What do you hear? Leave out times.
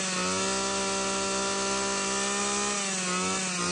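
The 35cc two-stroke engine of a Komatsu Zenoah BC3510 brush cutter runs unloaded at high revs.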